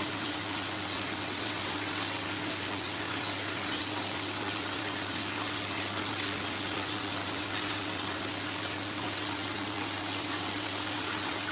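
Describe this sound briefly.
Steady rush of running water over a constant low pump hum, unchanging throughout.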